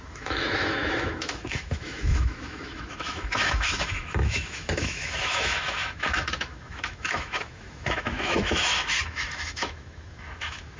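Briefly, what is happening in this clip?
Sketchbook pages turned by hand: quiet paper rustles and swishes as each page is flipped. A few soft knocks come as the book is handled on the table.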